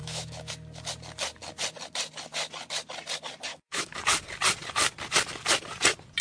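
Raw green mango grated by hand on a stainless-steel grater: a rhythmic run of rasping strokes, about three a second, broken by a brief gap a little past halfway.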